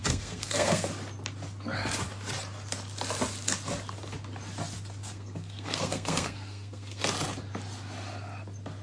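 Cardboard boxes being unpacked: packing tape slit and torn and cardboard flaps scraping and rustling in irregular bursts.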